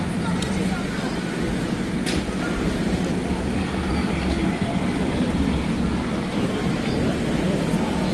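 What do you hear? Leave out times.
Outdoor ambience: a steady low hum with a wash of distant people's voices.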